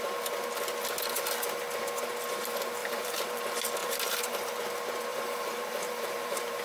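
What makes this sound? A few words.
dismantling work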